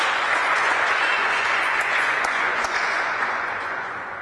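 Spectators applauding a won point in a table tennis match, a steady clapping that dies away near the end.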